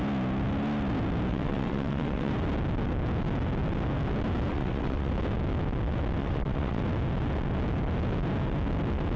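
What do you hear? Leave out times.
Kawasaki KX250F four-stroke single-cylinder motocross engine running hard around the track, its pitch rising and falling with the throttle, heard from an onboard camera. The recording is loud and saturated, mixed with wind buffeting the microphone.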